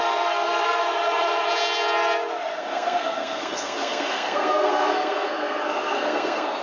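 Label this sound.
train horn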